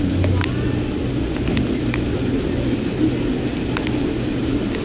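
Heavy rain falling steadily, with a few sharp taps of drops striking close to the microphone.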